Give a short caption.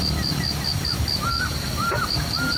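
Red junglefowl rooster beating its wings.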